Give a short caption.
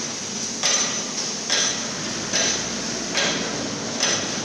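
A hammer striking metal.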